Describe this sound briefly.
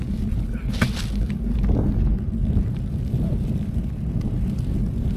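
Steady low rumble of wind on the microphone and tyre noise as a loaded touring bicycle rolls along a paved road.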